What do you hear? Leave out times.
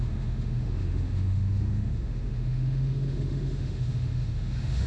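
Classic cars' engines running as they pull away and drive slowly past one after another.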